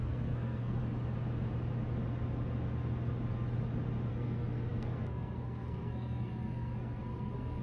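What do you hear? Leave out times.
Steady low mechanical hum over an even hiss.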